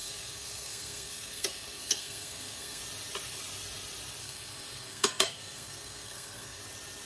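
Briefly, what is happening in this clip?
Battered vegetable strips deep-frying in hot oil in a stainless steel pot: a steady sizzle with scattered crackles and a few sharp clicks.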